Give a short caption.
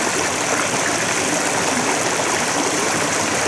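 Shallow rocky stream running over stones, a steady rush of water.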